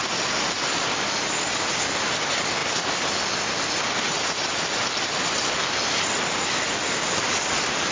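Compressed-air blow gun on an air hose blasting a steady hiss into the open head of an industrial sewing machine, blowing dust and debris out of the mechanism. The blast cuts off near the end.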